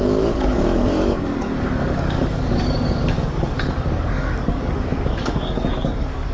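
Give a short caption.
Yamaha RX100's 98cc air-cooled single-cylinder two-stroke engine running through an aftermarket expansion-chamber exhaust, heard from the saddle at a steady cruise.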